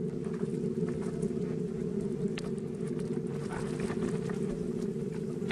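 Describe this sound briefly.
Water splashing and sloshing as macaques swim and dive in a pool.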